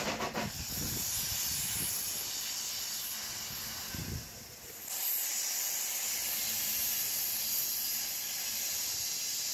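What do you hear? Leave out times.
Steam hissing from the cylinder drain cocks of a single Fairlie narrow-gauge steam locomotive as it works to start a heavy slate train.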